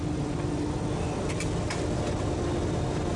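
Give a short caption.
Putzmeister concrete line pump running, pushing bentonite priming slurry out of the hose end into a plastic bucket. It is a steady rumble that grows gradually louder, with a few sharp clicks.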